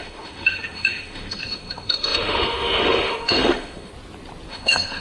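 A metal fork clinks against a glass bowl a few times with short ringing taps. About halfway through comes a drawn-out slurp of dressing sipped from the tipped-up bowl. Another sharp clink of metal on glass follows near the end.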